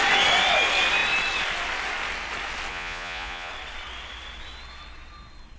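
Audience applauding at the end of a live poetry reading, slowly dying away.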